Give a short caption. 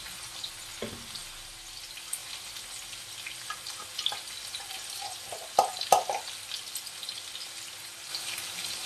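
Sliced red onions dropping into a non-stick frying pan with scattered light taps.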